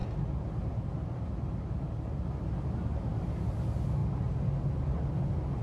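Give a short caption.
Interior running noise of an MTR East Rail Line R-Train electric multiple unit travelling at speed: a steady low rumble of wheels on rail.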